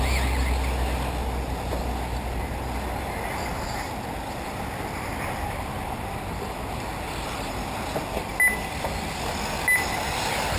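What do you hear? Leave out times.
1/8-scale electric RC off-road buggies running around the track: a faint, steady whir of motors and tyres.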